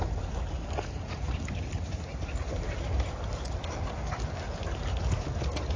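Many dogs' paws and claws clicking and tapping irregularly on wooden deck boards as the pack trots about, over a steady low rumble.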